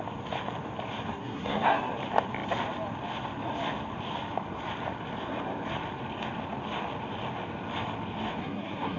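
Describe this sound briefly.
Footsteps of a person walking outdoors.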